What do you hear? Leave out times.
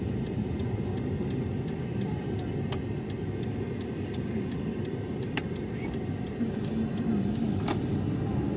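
Steady low rumble of road and engine noise inside a moving car's cabin, with three faint sharp clicks.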